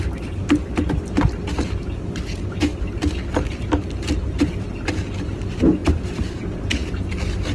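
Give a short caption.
Irregular soft taps, clicks and crumbly rustles of hands pressing pork chops into breadcrumbs in a plastic tub and setting them in a steel bowl.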